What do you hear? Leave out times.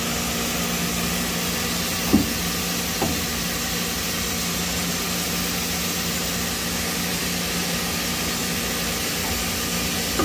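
Mazak Integrex 100-IV ST CNC turn-mill lathe running under power: a steady mechanical hum with several fixed tones, broken by a few sharp clicks as the milling head moves.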